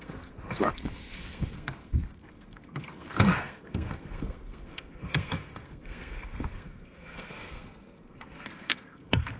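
Irregular knocks and clatter of fishing gear being handled aboard an inflatable boat, over a steady background hiss.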